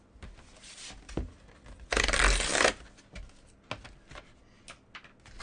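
A paper envelope torn open along its perforated tear strip in one loud rip of just under a second, about two seconds in, with light rustling and handling of the paper before and after.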